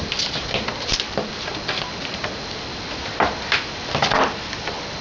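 Siamese cat playing with a small toy frog on a bath mat and tiled floor: scattered light taps, scuffs and rustles of paws and toy, with a few sharper knocks about three to four seconds in.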